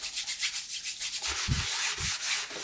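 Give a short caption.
Paper towel and brush rubbing over an oil-toned stretched canvas.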